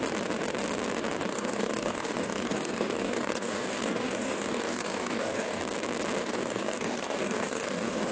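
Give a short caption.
Fireworks finale barrage: cakes and shells firing so densely that the bangs and crackle merge into one loud, continuous wall of noise with no separate reports.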